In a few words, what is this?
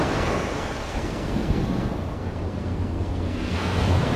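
ocean waves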